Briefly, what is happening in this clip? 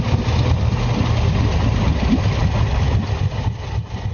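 Vehicle engine running steadily at low revs.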